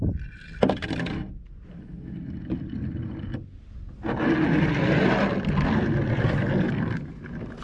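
Die-cast Sally Carrera toy car pushed by hand, its wheels rolling and scraping across a hard tabletop for about three seconds near the middle. A short knock comes about half a second in.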